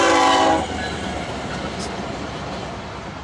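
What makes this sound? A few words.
train horn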